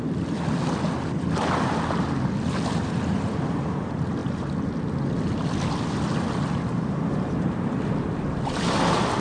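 Steady rushing of a waterfall pouring into a pool, with louder surges about one and a half seconds in and again near the end.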